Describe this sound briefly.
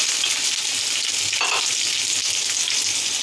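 Chopped onion and garlic sizzling in hot oil with dried red chillies and nigella-fenugreek seeds, a tempering (bagar) for dal.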